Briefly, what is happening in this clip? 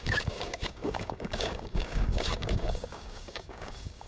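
Footsteps crunching irregularly through dry leaf litter on the forest floor, mixed with rustling and handling knocks.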